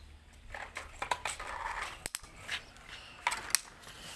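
Plastic clicks and scraping as a toy excavator is handled on concrete, with a few sharp clicks standing out in the second half.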